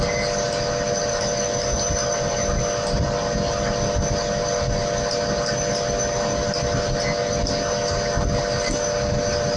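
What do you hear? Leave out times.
A steady background hum made of several constant tones, with a few faint, scattered clicks.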